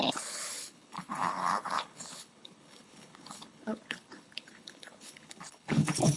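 A dog making short vocal sounds, then quiet, then a run of quick clattering and scuffling noises about six seconds in.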